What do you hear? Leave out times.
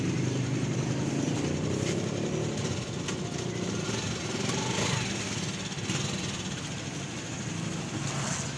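Street traffic: motor vehicles running and passing, a steady low rumble that swells now and then.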